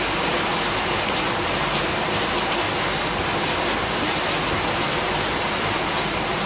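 Steady, even hiss with no distinct clatter or knocks.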